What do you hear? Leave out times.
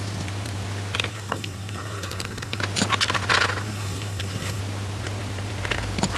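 Scattered light clicks, taps and short scrapes of hands fitting a servo into a model glider fuselage and turning a small screwdriver, over a faint steady hum.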